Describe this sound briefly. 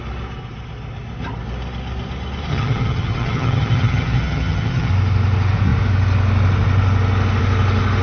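Caterpillar 3208 V8 diesel engine of a 1983 Ford 8000 truck idling steadily.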